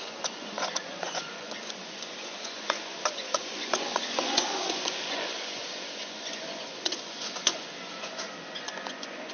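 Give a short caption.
Long-handled loppers snipping through overgrown brush and vines, with sharp clicks and snaps of cut branches.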